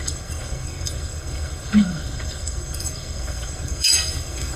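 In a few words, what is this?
chewing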